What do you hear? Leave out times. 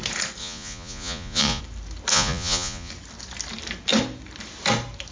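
Fingers pressing and poking clear glitter slime mixed with foam beads, squeezing out about twenty sharp pops and clicks of trapped air at an irregular pace.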